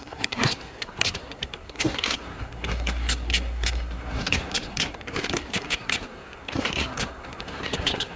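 Torque wrench ratcheting in a series of sharp, irregular clicks as the intake manifold bolts on a small-block Chevy V8 are tightened to torque.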